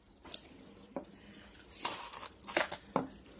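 A clear plastic drinking cup and other things being handled on a table: a sharp click about half a second in, a lighter tap, then a rustle and a few light knocks.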